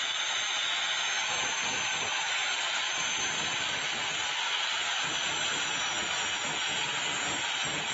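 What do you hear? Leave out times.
Electric angle grinder running steadily with an abrasive disc held against a rusty steel hand tool, grinding off the rust: an even hiss of abrasion over a constant high motor whine.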